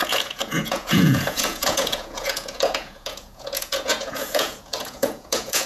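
Clear plastic blister packaging crinkling and clicking as it is pressed shut and fitted back into a small cardboard box: an irregular run of sharp clicks and rustles, with one louder click at the very end.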